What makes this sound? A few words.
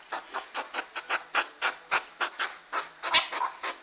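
porcupine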